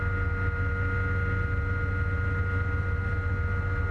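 MD 530F helicopter in flight, heard from inside the cockpit: the steady drone of the main rotor and its Rolls-Royce 250 turboshaft engine, with steady high whining tones over it.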